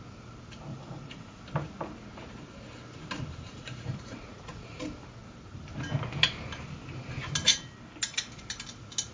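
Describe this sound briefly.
Small metal parts clinking and clicking as the aluminium-extrusion frame of a Creality Ender 3 3D printer is put together by hand with screws and a hex key.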